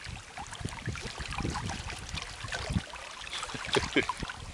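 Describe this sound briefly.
Shallow water sloshing and splashing around a chocolate Labrador wading at the shore and a small hooked fish thrashing at the surface, over an uneven low rumble.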